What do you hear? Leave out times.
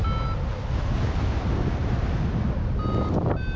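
Paragliding variometer beeping in quick short tones that step up and down in pitch, with a few pauses: the signal of the glider climbing in lift. Under the beeps, wind rushes on the microphone.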